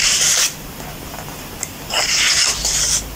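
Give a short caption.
Pages of a paperback colouring book being flipped by hand.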